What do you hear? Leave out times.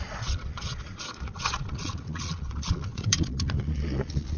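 Hand ratchet clicking in quick runs with short pauses as it backs out 10 mm grille fasteners.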